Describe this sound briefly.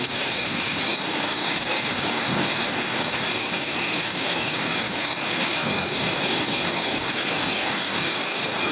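Steady, even running noise of an automatic submerged arc welding carriage laying a fillet weld along a T-shaped steel girder, with flux feeding over the joint.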